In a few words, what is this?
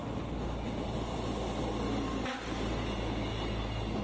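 diesel railcar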